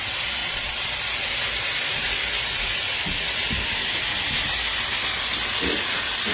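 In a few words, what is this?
frying steak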